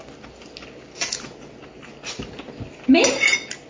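A few light clicks and taps over a quiet room, with a short spoken word near the end.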